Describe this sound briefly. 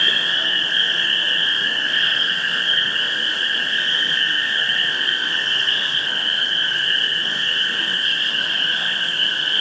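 Chorus of spring peepers and gray tree frogs calling together. It is a steady, unbroken mass of calls in two pitches, a higher band and a lower one, with no pause.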